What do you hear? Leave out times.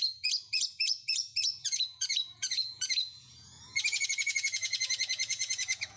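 Long-tailed shrike (cendet) singing.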